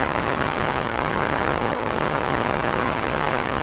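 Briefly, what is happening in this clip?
Steady loud rush of air over a radio-controlled model Cessna 188's onboard camera in flight, with the faint steady tone of the plane's motor and propeller underneath.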